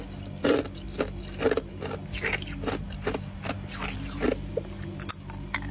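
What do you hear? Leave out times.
Frozen ice cubes crunching, cracking and scraping in quick, irregular snaps, with a steady low hum underneath.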